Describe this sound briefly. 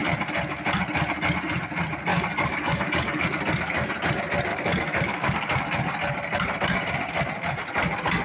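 Single-cylinder S1115 horizontal diesel engine running steadily, a rapid, even knocking beat with mechanical clatter.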